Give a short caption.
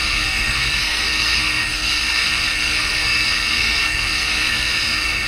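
Steady hiss of background noise with a faint low hum underneath, unchanging throughout; no speech.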